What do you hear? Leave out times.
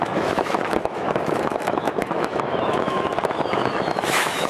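Many fireworks rockets and firecrackers going off at once in a dense, continuous crackle of pops and bangs, with a few sharper bangs and several falling whistles.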